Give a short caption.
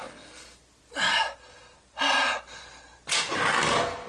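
A wounded man breathing hard in pain through clenched teeth from a gunshot wound.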